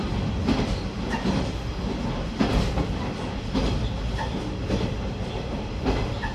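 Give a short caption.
KiHa 120 diesel railcar running along the track, its engine droning steadily, with the clickety-clack of its wheels passing over the rail joints.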